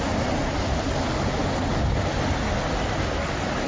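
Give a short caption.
Steady rushing noise of muddy floodwater runoff flowing across a dirt track, mixed with wind buffeting the microphone.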